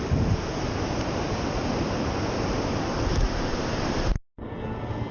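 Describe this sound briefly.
Water rushing over the rocks of a river dam's spillway.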